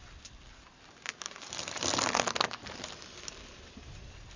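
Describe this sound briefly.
Car tyre rolling over and crushing small toys on asphalt.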